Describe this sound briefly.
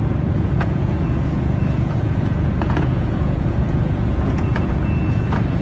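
Steady low background rumble, with a few sharp clicks of tweezers and a soldering iron tip against an LED display module.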